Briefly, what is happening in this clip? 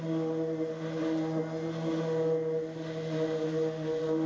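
Electric random orbital sander running steadily on a wooden drawer box.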